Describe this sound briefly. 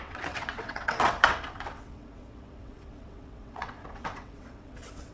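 Unboxing noises.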